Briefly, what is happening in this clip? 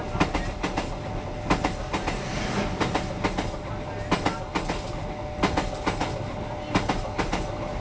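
Passenger train coaches passing close by at speed. The wheel sets clack over rail joints in quick pairs again and again, over a continuous rushing rumble with a steady tone underneath.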